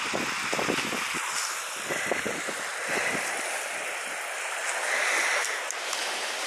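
Wind buffeting the microphone in low gusts over a steady hiss of sea surf washing on the shore, with the surf swelling now and then.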